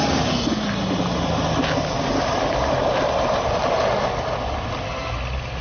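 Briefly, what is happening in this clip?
Toyota Land Cruiser Prado SUV driving on a frozen lake.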